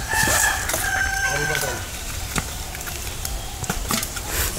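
A rooster crowing: one drawn-out call over the first two seconds, sagging slightly at the end, with scattered light clicks and taps around it.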